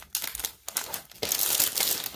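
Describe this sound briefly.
Clear plastic packaging crinkling and crackling in irregular bursts with short pauses, as it is cut and peeled free of a taped cardboard insert with a hobby knife.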